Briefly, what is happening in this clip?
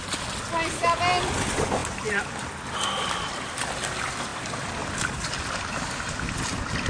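Swimming-pool water splashing and churning as swimmers do freestyle laps, with faint voices in the background.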